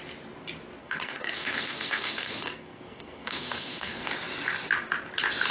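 Aerosol can of Loctite general-purpose spray adhesive hissing in three steady sprays of about a second each onto a bunch of dry moss, with crackly rustling of the moss being handled between sprays.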